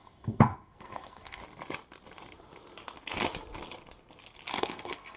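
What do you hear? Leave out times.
Thin clear plastic bag crinkling and rustling in irregular surges as it is cut open with a folding knife and pulled apart by hand.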